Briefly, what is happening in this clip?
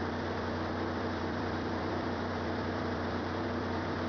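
Wood-Mizer LT15 sawmill's gasoline engine running steadily.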